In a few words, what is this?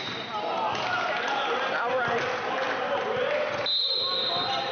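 whistle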